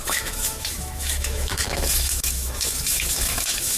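Light clicks and rattles of small plastic pieces as a yellow Kinder Surprise toy capsule is pulled open and its packed contents are handled.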